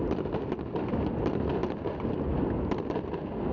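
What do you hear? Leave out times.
Fireworks display with shells bursting overhead.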